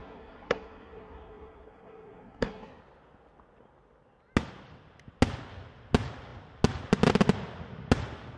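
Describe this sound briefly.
Daytime aerial fireworks: shells bursting with sharp, loud bangs, each trailing off in a rolling echo. They come irregularly, singly and in quick clusters, with a few short lulls between volleys.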